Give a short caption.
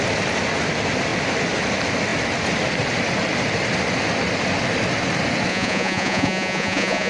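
Mountain river rushing over boulders and small cascades: a steady, even rush of white water.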